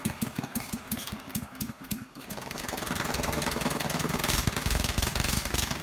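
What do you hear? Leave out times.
Kubota single-cylinder engine converted from diesel to run on petrol, running with rapid hammering firing beats.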